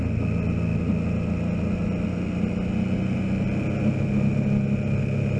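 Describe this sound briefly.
Motorcycle engine running under way, heard from a camera mounted on the bike, with steady road and wind noise.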